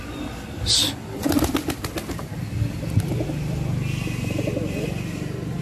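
Fantail pigeons: a quick burst of wing flaps about one and a half seconds in, then a low cooing through the middle of the stretch.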